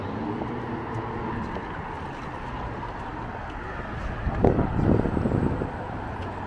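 Road traffic on a city street: a steady hum of vehicles that swells louder for about a second and a half around four and a half seconds in.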